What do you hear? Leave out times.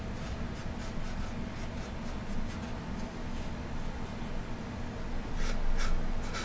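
Small brush scratching and rubbing on the sheet-metal trunk lid in short, irregular strokes with pauses, dabbing rust-preventive coating onto the bare edges of freshly drilled holes. A steady low hum runs underneath.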